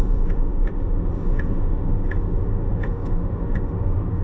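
Cabin sound of a Tesla Model S Plaid driving slowly on a highway: a steady low rumble of tyre and road noise. Light ticks repeat about every two-thirds of a second.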